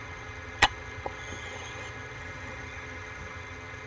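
Steady low electrical hum of the recording setup, broken by a sharp click a little over half a second in, a fainter click just after, and a soft low thump near the end.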